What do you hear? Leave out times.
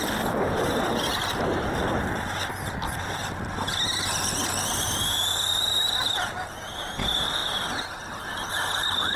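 Dromida DB4.18 1/18-scale electric RC buggy driving on dirt and gravel: a weird high-pitched squeal that rises and falls with the throttle, over gravel crunching under the tyres.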